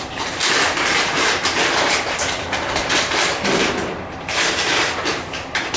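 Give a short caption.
Plastic packaging bags crinkling and rustling as parts and cables are handled and lifted out of a foam packing tray, with a few sharper clicks and knocks.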